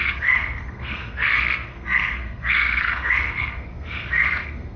Soundscapes > Nature
Sounds like to animals possibly frogs talking to each other he recording came from a family members house in Florida at 3 am in the morning, it was recorded with an iPhone.